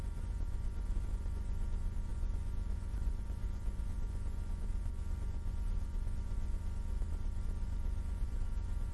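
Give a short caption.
A loud, steady electrical hum with a few fixed higher tones over it, unchanging throughout and with no voices: the program sound has dropped out and hum or buzz has taken its place, an audio fault in the broadcast feed.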